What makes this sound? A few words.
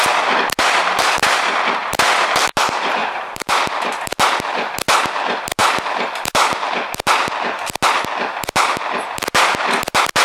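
handgun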